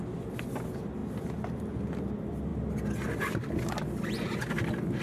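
Removed car wheel and tyre handled on asphalt: scattered light clicks, then a sharp knock about three seconds in and scraping as the tyre is slid along the ground.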